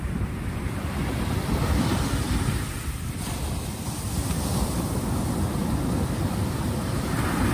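Sea waves breaking on a pebble beach and washing back: a continuous rush of surf that swells about one and a half seconds in and again near the end.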